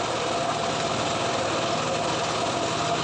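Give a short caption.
Homemade engine-driven circular saw ripping a lamtoro (leucaena) log lengthwise into boards.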